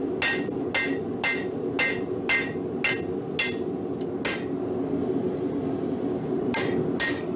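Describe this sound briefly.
Hand hammer striking hot steel on an anvil, each blow ringing out.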